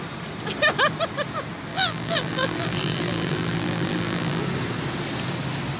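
A city bus engine running close by, a steady low hum that comes up about halfway through, over street traffic noise.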